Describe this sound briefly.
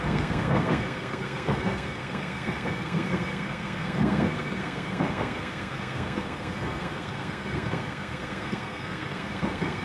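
Running noise inside a JR Central 313 series electric train in motion: a steady rumble of wheels on rail under loud air-conditioning noise.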